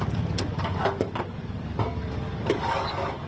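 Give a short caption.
A steel ladle clinks and scrapes against a large steel pot of chole several times, with short metallic rings, over a steady low engine hum.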